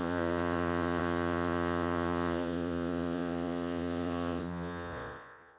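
Saito .65 four-stroke glow engine turning a 13x6 propeller, running cleanly: a throttle blip near the start, then held at high revs, eased back slightly about two and a half seconds in. It is shut off by pinching the fuel line and spins down to a stop by about five and a half seconds in.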